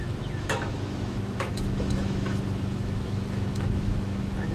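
Scattered sharp clicks and taps from the steel-tube frame of a swing-set tower being handled during assembly, two louder ones about a second apart, over a steady low hum.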